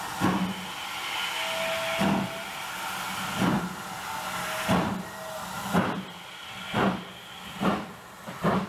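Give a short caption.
Steam locomotive pulling away: its whistle sounds in several short blasts.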